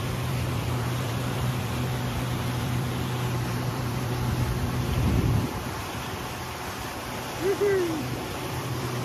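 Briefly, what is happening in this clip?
Mercury outboard motor running at speed, a steady low hum over wind and rushing wake water.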